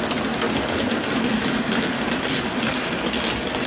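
HO-scale model freight train rolling along the track: a faint steady running hum with irregular light clicks, several a second, from the wheels over the rails.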